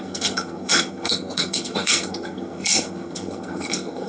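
Close-up chewing with sharp wet lip-smacks and mouth clicks, about six of them in a cluster around the middle, as a man eats a mouthful of food.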